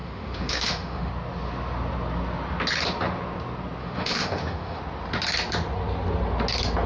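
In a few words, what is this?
ratchet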